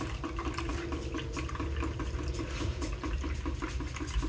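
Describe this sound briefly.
A thin stream of acid solution poured from a glass beaker into a plastic funnel, faintly trickling and dribbling through a cotton filter into a plastic jug as the solution is decanted off the precipitated gold powder.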